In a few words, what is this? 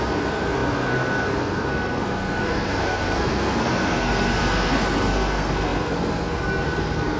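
vehicle engine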